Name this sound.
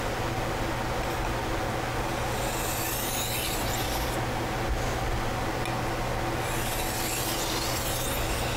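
knife sharpening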